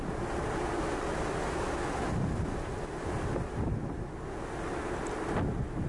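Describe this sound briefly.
Wind buffeting the microphone in irregular gusts over the wash of the open sea.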